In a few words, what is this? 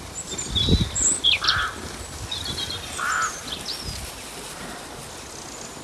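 sheep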